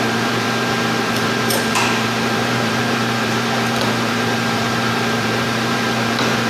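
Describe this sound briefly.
A steady electrical hum with a few faint, light clicks and taps as a glass microscope slide is taken off the microscope stage and set down on the table.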